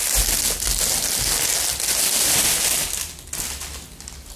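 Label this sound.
plastic bag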